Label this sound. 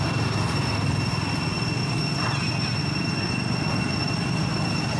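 vehicle engine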